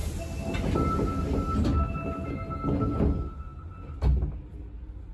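Osaka Metro 21 series subway car heard from inside as it starts off from a station: a rumble with a steady high whine from its Hitachi IGBT VVVF inverter. Several sharp knocks come through, the loudest about four seconds in, after which the sound quietens.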